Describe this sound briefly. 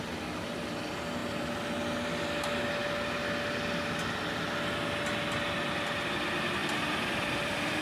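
A CC universal cylindrical grinder running, with its electric motors and hydraulic pump making a steady hum.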